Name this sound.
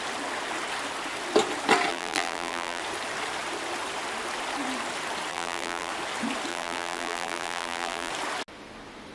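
stream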